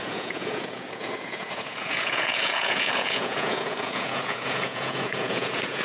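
Small hand-pump garden sprayer misting liquid onto collard leaves: a soft hiss of spray that swells for about a second in the middle, over faint outdoor background and a few light clicks of handling.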